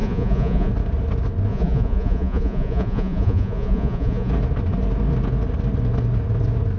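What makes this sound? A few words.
UTV engine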